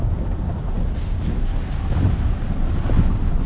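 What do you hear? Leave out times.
Off-road vehicle driving slowly over a rough dirt forest track: a steady low rumble of engine, tyres and wind on the microphone.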